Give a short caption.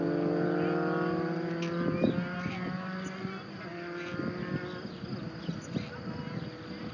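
A motor vehicle engine passing.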